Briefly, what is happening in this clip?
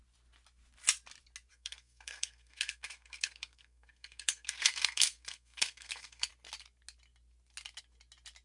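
Two Springfield Armory 1911 pistols handled, with sharp metal clicks and short rattles of slides, safeties and parts at irregular intervals.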